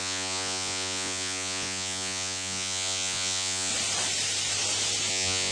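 Pressure washer spraying a car: a steady hiss of the high-pressure water jet on the bodywork, with a steady low hum underneath.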